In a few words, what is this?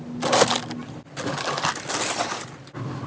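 tissue paper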